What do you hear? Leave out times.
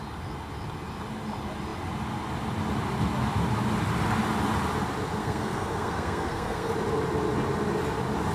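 Portuguese CP electric multiple unit approaching and running along a station platform.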